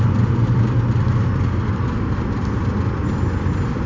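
Steady low rumble with an even hiss over it, unchanging throughout.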